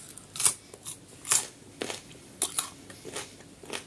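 Close-miked chewing of a crisp mouthful, with about eight sharp crunches spaced unevenly across a few seconds.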